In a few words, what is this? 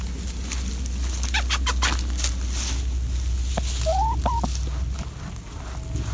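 chicken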